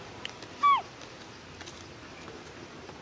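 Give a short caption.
Two short, high animal calls, each dropping in pitch.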